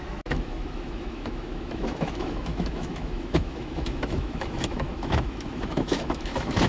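The factory head unit and plastic dash trim of a Mitsubishi Lancer being worked loose from the dashboard by hand: scattered plastic clicks, snaps and knocks as clips release, over a steady low hum.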